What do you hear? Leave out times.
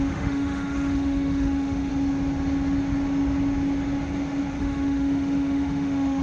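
Heavy diesel machinery running steadily: a concrete mixer truck and a Volvo crawler excavator, with a strong steady drone over a low rumble.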